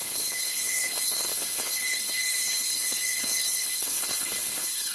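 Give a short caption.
Electric plunge router spinning up and running with a steady high whine as it cuts a recess into an oak and epoxy-resin clock face.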